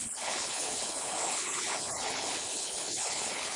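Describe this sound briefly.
Gravity-feed airbrush spraying paint: a steady hiss of compressed air from the nozzle in long bursts, cutting out briefly a few times as the trigger is let off.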